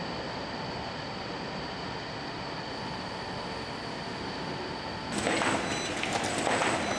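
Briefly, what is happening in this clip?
Paper-converting machine running, the kind that makes three-side expandable paper pouches.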